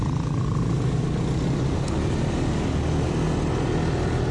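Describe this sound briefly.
Yamaha motor scooter being ridden along a road, heard from the rider's seat: steady engine and road noise.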